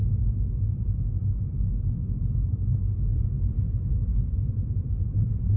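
A car driving: a loud, low rumble of road and engine noise.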